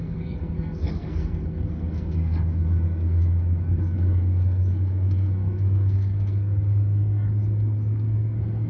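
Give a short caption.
Cabin noise of a Boeing 737-900 taxiing: a steady rumble from its CFM56 turbofan engines at low taxi power.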